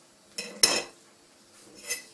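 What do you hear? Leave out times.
Kitchen knife knocking and clinking against bowls while sliced boiled potatoes are moved off the board.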